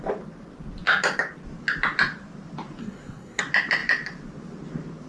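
Light, sharp clicks and taps in three short clusters, the last a quick run of about four clicks.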